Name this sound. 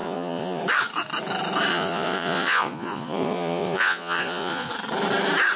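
dog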